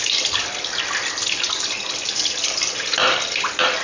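A steady hiss like running water, then two short sprays from aerosol cans near the end, about half a second apart.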